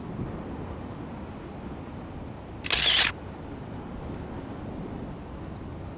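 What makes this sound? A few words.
camera shutter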